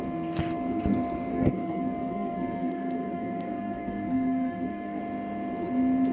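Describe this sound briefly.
Conveyor-belt CoreXY 3D printer running, its stepper motors whining in short tones that keep changing pitch as the head and belt move, over a steady fan hum, with a few scattered ticks.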